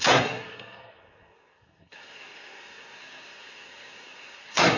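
Two shots from a French Berthier Model 1892 carbine firing 8mm Lebel (8x50R) rounds, one just after the start and one near the end, each a sharp crack with a short echoing tail.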